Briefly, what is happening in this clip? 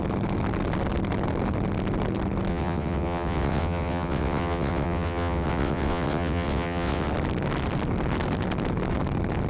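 Harley-Davidson V-twin motorcycle engine running at steady highway cruising speed, mixed with wind rushing past the bike.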